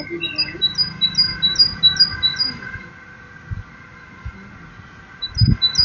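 A small songbird singing a quick series of repeated two-note phrases, about three a second, in two runs with a pause between. A low thump about five and a half seconds in is the loudest sound.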